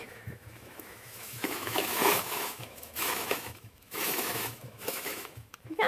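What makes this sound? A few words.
hay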